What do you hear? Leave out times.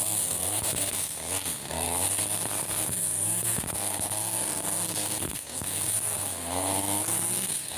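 Backpack brush cutter's engine running under load while cutting tall grass.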